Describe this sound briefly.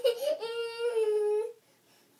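Toddler crying in long, drawn-out wails at a fairly even pitch, about five in a row with short breaths between. It is frustrated fussing at being stuck standing in a corner, unable to get back down.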